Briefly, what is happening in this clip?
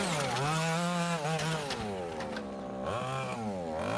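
1/5-scale RC Mini cars' Zenoah 26cc single-cylinder two-stroke petrol engines revving up and down as the cars race through the corners.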